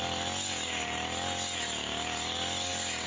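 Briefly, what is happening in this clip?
Backpack brush cutter's small petrol engine running at high revs while cutting tall grass, its pitch wavering up and down with the throttle.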